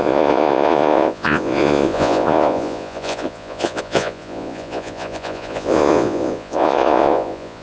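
Hands pulling at a motorcycle's side cover panel while looking for the battery: scraping and a few sharp clicks as the panel is worked loose. Between them come three stretches of soft rushing noise, the loudest sound here.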